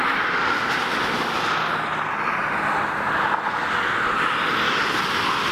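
Steady rush of highway traffic passing close by, tyre and engine noise on the interstate.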